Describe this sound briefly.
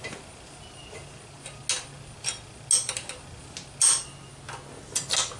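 Hand wrench clicking and ticking against the metal fittings of a carburetor as its nuts are loosened: scattered short metallic clicks at an uneven pace.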